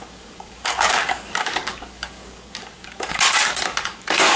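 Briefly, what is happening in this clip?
Plastic Nerf toy blasters being loaded and primed: many sharp plastic clicks and clacks from pump slides, priming handles and clips, coming in separate clusters.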